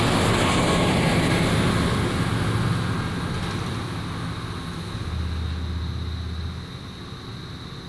南迴公路457K, Shizi Township, Pingtung County - beside the high road
in the morning, bird sound, traffic sound, The woods beside the high road, Chicken roar, The sound of cicadas, Fly sound
Binaural recordings, Sony PCM D100+ Soundman OKM II